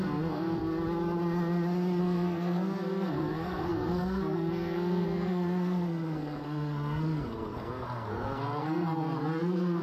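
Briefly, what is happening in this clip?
Small two-stroke moped engine heard from on board, running at high revs under race throttle, its pitch stepping and wavering with throttle and shifts.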